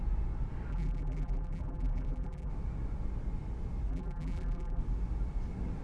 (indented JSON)
{
  "title": "Berlin Bürknerstr., backyard window - winter morning in a Berlin backyard",
  "date": "2020-02-05 10:30:00",
  "description": "(Raspberry PI, ZeroCodec, Primo EM172)",
  "latitude": "52.49",
  "longitude": "13.42",
  "altitude": "45",
  "timezone": "Europe/Berlin"
}